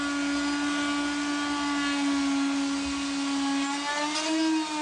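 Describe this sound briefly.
Power flush-cutting tool running steadily with a high hum, cutting away partly cured, still gummy epoxy fillet ridges on a fiberglass boat hull.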